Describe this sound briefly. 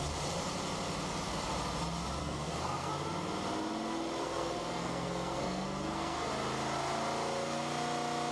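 Carbureted 388 cubic-inch small-block Chevrolet V8 running on an engine dyno.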